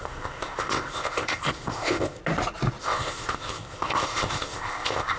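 Small cardboard box being opened and handled one-handed: a string of irregular clicks, scrapes and rustles of cardboard and packaging.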